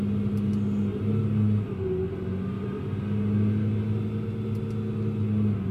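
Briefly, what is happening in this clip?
Tractor's diesel engine running steadily under load, heard from inside the cab.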